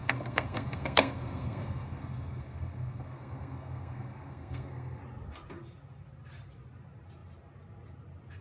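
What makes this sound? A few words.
exhaust fan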